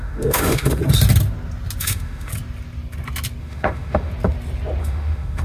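Handling noise on a workbench as hands move tools and a solder spool during circuit-board soldering: a short rustle and clatter about half a second in, then a few scattered light clicks and taps.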